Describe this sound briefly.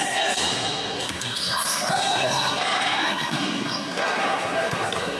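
Basketball bouncing and being dribbled on a hardwood gym floor, with indistinct shouts from players, echoing in a large gymnasium.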